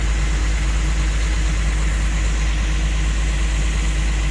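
Off-road 4x4 engine running steadily at low revs, an even low drone with no revving.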